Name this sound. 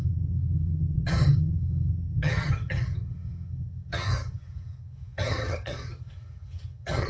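cough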